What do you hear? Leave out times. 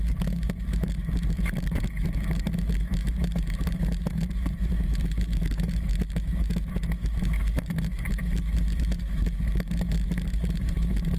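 Steady low rumble of mountain-bike tyres on a gravel track, mixed with wind buffeting the mounted camera's microphone.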